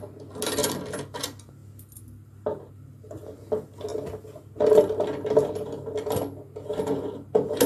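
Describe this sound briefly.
Ratcheting socket tool clicking in quick runs as the bolts holding an LG direct-drive washing machine's motor stator are unscrewed.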